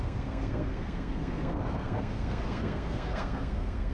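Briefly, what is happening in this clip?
Fishing boat's engine and deck machinery running steadily, with irregular knocks and clatter from gear and fish being handled, and wind buffeting the microphone.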